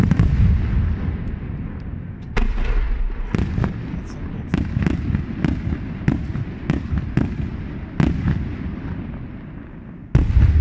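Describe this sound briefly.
Aerial fireworks display: a rapid, continuous barrage of shell bursts and crackling.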